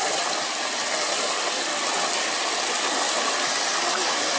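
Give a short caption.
Steady rush of water in a zoo polar bear pool as the bear swims.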